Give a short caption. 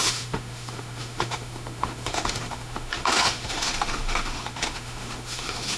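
Crinkling plastic shrink wrap and rustling cardboard as a sealed 2018 Bowman Chrome hobby box of trading cards is unwrapped and handled, with scattered light knocks of card boxes on the table. A steady low hum runs underneath.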